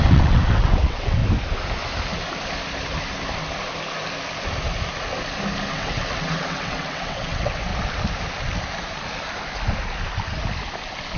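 Wind buffeting the microphone in gusts, strongest about the first second and a half, over a steady rushing hiss.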